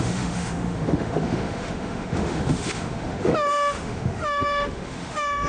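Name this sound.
horn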